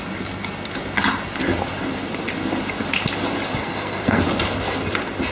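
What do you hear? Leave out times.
Nineteen-day-old Australian Kelpie puppies play-fighting, with faint mouthing and chewing noises and scattered small clicks and scuffles.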